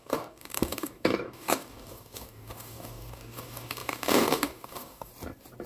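Plastic and foam packing wrap crinkling and rustling as it is handled and pulled open, in irregular crackles, with a louder spell of rustling a little past three and a half seconds in.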